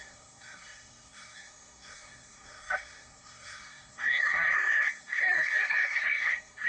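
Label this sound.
crow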